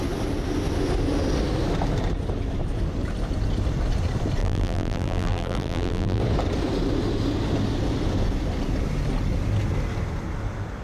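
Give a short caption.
Rumble of a steel roller coaster train running on its track, with wind buffeting the on-ride microphone. It holds steady.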